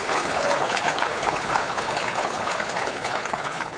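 A large crowd applauding: dense, steady clapping that eases off near the end.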